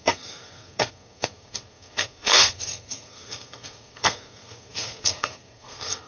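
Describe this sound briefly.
Scattered light clicks and taps of plastic and metal blaster parts being handled as a red metal barrel is fitted into a clear plastic blaster shell.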